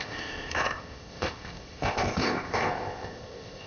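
Light metallic clicks and clatter as a propane tank-top radiant heater head, with its wire guard and reflector, is handled and laid down on a wooden table: a few scattered knocks, the loudest cluster about two to three seconds in.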